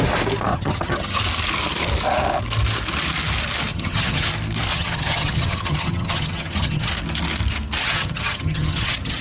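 Rustling and many short light clicks as a cold air intake's filter and plastic housing are handled and turned over by hand.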